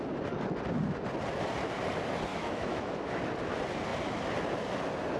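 Wind blowing across the camera microphone: a steady rushing noise.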